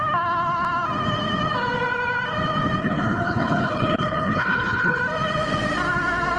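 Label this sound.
ambulance siren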